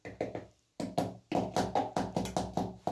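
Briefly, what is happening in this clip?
Mason's trowel scraping and patting soft mortar around a plastic shower drain body set into a tiled floor.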